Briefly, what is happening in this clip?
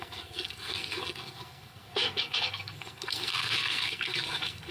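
Water poured from a plastic mug over small fish in a woven bamboo tray, splashing and trickling in uneven surges.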